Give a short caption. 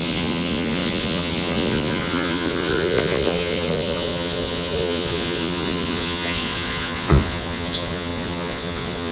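Kitchen faucet running steadily into a stainless steel sink, with a few sharp knocks.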